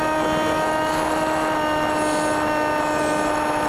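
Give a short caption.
NTM 28-26 brushless motor spinning an 8x6 propeller, heard from the aircraft's onboard camera as a steady, even-pitched hum.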